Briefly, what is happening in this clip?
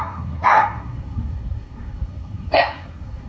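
Dog barking in bursts.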